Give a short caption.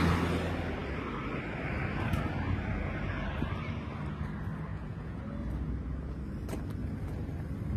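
Street traffic noise.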